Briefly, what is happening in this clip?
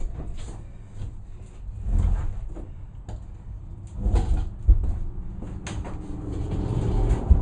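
A large plywood sheet being manoeuvred in a cramped space, knocking and bumping against the cabinets and floor framing, with scraping in between.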